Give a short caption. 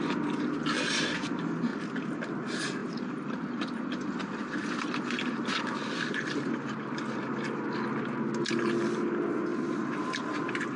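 A person chewing a McDonald's McRib pork sandwich, with many small wet mouth clicks and smacks.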